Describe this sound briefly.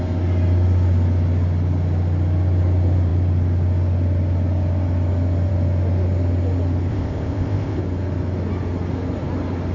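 Idling diesel engines of a DR3000 diesel multiple unit standing at the platform: a steady low hum with a few steady overtones above it.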